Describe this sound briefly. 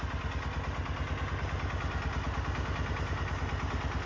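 Homemade công nông farm truck's diesel engine running under load, with a fast, even chugging, as the truck hauls a full bed of soil over rough ground.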